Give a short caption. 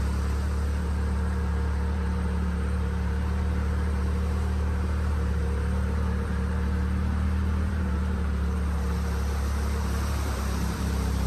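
Off-road vehicle engine running at a steady speed.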